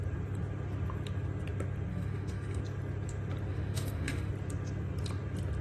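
Silicone spatula stirring a thick, wet spice marinade in a ceramic bowl: soft squishing with frequent small clicks and taps as the spatula scrapes the bowl, over a steady low hum.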